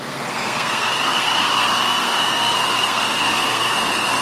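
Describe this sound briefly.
Electric power tool running steadily.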